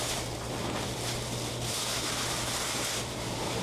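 A plastic bag crinkling and rustling as it is handled and opened, in a string of short crackles, over a steady low hum.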